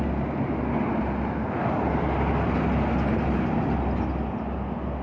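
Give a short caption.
Heavy diesel trucks driving past one after another on an open road.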